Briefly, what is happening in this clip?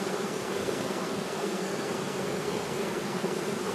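Steady, dense buzzing of a large honeybee swarm as thousands of bees walk into a hive box after a swarm capture.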